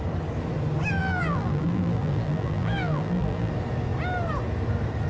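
A tiny tuxedo kitten meowing three times, high-pitched cries about a second and a half apart, each falling in pitch.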